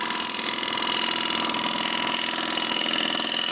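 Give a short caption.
A wood lathe spins a spindle blank while a hand-held gouge cuts along it, giving a steady hiss of cutting wood over the lathe's hum.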